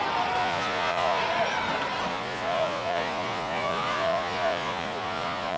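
Football crowd: many spectators' voices talking and calling out at once, steady throughout.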